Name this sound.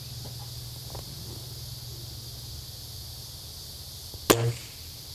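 air rifle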